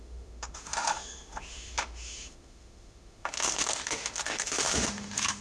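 A car tyre rolling over a plastic magnetic drawing board, the plastic crackling and snapping in a dense run of sharp cracks for about two seconds, starting about three and a half seconds in. A few lighter clicks and rustles come before it.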